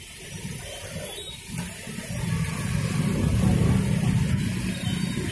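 Small pickup truck's engine running as it drives slowly past through shallow floodwater, a low rumble that grows louder from about two seconds in.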